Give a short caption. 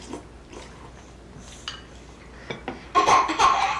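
Metal spoons and chopsticks clinking and scraping against ceramic bowls and dishes while eating, in scattered separate clicks.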